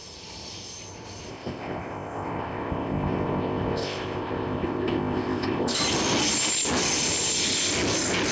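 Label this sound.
freight train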